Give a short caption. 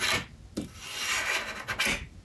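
Razor-blade scraper scraping dried paint off a glass palette in a few separate strokes, with a couple of sharp ticks from the blade.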